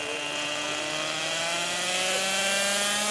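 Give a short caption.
Hirobo JetRanger radio-controlled model helicopter's small glow engine running with its rotor turning on the ground. The engine note holds steady.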